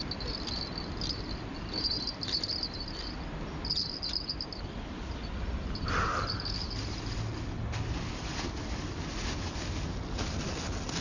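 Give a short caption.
Insects chirping in short, repeated high-pitched bursts over a steady low rumble.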